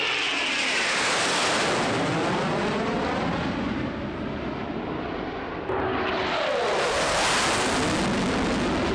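Eurofighter Typhoon jets' twin EJ200 turbofans passing low at high speed, the jet noise swelling with a sweeping, phasing rush as the aircraft go by. About five and a half seconds in, the sound jumps suddenly into a second loud pass.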